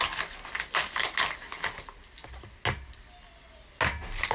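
Quick clicks and taps of small plastic skincare containers being handled, with two sharper knocks near three and four seconds in.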